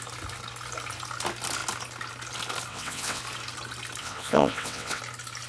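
An aquarium filter runs in the tub with a steady trickle of water and a low, even hum. Over it come a few light crinkles and snips as scissors cut open a plastic fish bag.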